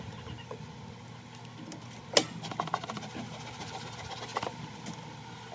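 Wooden clicks and knocks of a beehive frame being set back into the wooden hive box: one sharp knock about two and a half seconds in, then a cluster of lighter taps and a few more near the end, over a faint steady hum.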